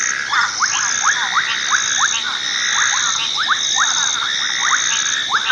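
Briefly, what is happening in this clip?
Night chorus of frogs calling rapidly and rhythmically.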